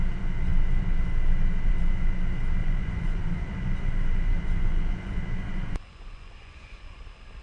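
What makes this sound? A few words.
vehicle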